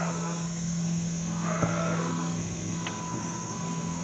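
Crow cawing twice, about two seconds apart, over a steady low hum.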